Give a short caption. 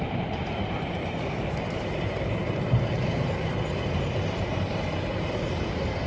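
HO-scale model train running along the layout track with a steady rolling noise.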